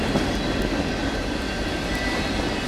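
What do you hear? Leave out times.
Freight train of covered hopper and tank cars rolling past close by: a steady, loud rumble of steel wheels on the rails with clickety-clack.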